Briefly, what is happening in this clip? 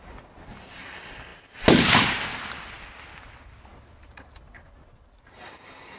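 A long cast with a spinning rod: two short clicks at the reel.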